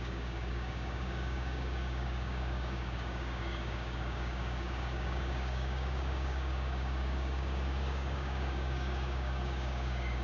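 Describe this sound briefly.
Hoa Mai truck's diesel engine running as it crawls down a steep dirt track, growing a little louder as it comes closer.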